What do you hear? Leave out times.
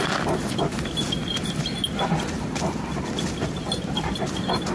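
Kangal shepherd dog panting faintly, a quick run of short breaths.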